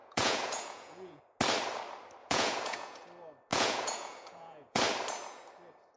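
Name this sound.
pistol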